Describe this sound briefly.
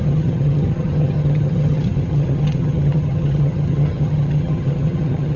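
Airliner cabin noise aboard an Airbus A321 taxiing on the runway: a steady low engine drone and rumble with a constant hum, holding level with no spool-up.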